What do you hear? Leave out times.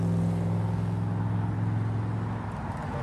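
Car engines heard one after another as they drive past on a street, joined by hard cuts.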